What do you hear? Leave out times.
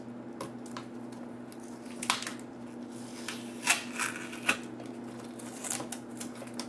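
Hands peeling tape and freeing the flat video cable from the back of a laptop LCD panel: scattered crackling and light clicks.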